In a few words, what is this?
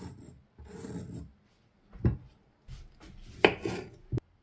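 food preparation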